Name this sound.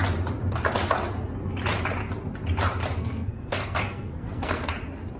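hand clapping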